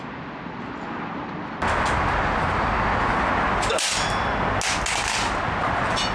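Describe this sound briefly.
Plastic toy gel blaster (Nerf Pro Gelfire Igniter) dropped off a ladder several times, clattering and bouncing on a concrete patio, each drop a quick cluster of hard knocks.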